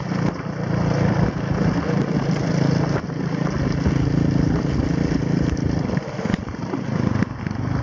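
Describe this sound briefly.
Quad bike engine running steadily while towing sleds, over a constant rushing scrape of sled runners sliding on snow, with scattered clicks.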